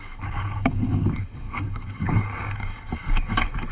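A Hobie sail kayak on the water: a low rumble with scattered knocks and splashes against the hull.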